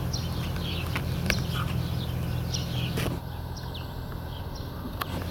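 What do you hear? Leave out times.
Outdoor ambience at a reedy pond: many short, high, falling chirps repeat over a steady low hum, with a couple of faint clicks.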